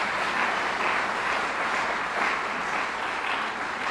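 Audience of seated dinner guests applauding, steady clapping that eases slightly near the end.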